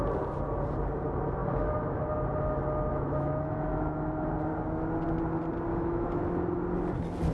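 Toyota Vitz GRMN prototype's engine heard from inside the cabin, pulling hard on a circuit lap, with road and tyre noise underneath. The note holds steady, then slowly rises in pitch over the second half as the car accelerates.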